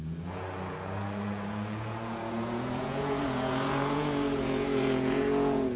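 Pickup truck engine revving hard as the truck drives along a dirt track toward and past the listener. The pitch climbs steadily and the sound grows loudest about five seconds in, then the pitch drops sharply as the truck goes by near the end.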